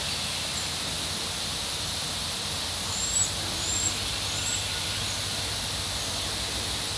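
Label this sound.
outdoor ambience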